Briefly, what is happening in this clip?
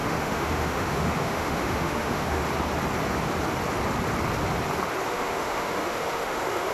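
Small woodland stream spilling over a little rocky waterfall: a steady, even rush of water.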